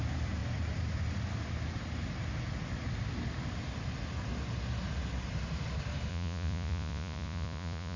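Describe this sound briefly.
Road traffic driving through shallow floodwater: a steady rumble of engines and tyres swishing through water.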